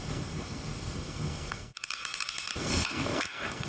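A steady hiss. About halfway through it breaks off, and long acrylic nails start tapping on a pink plastic highlighter compact: a fast run of sharp taps, then slower scattered ones.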